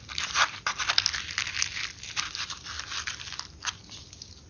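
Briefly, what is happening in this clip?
Close-up eating sounds over a plate of puri and fried vegetables.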